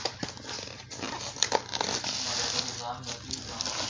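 Cardboard parcel and the plastic packaging inside it being pulled and worked at by hand: irregular crinkling, rustling and scraping as it resists opening.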